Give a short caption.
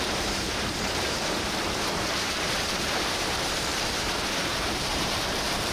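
An outdoor storm warning siren holding a steady tone.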